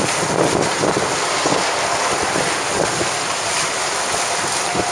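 Wind buffeting the microphone over a steady rush of water, with a few short knocks in the first two seconds.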